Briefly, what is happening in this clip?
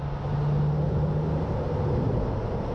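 Heavy tow truck's diesel engine running under way while towing a tractor-trailer, with road rumble and wind noise on the roof-mounted microphone.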